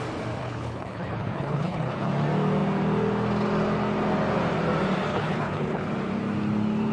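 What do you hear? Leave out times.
A motor vehicle engine going by.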